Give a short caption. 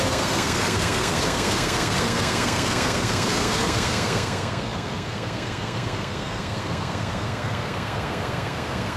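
Rushing water of a small fast-flowing river, a steady dense hiss.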